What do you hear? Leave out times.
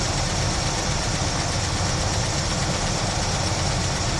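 1976 Chevy Blazer's engine with a Holley 600 four-barrel carburettor idling steadily, freshly restarted after a fuel transfer tube install and not yet warmed up. A steady high whine sits over the engine sound.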